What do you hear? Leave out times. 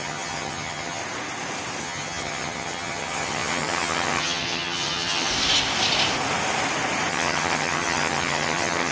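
Steady mechanical noise of factory production machinery running, a continuous din with no clear rhythm.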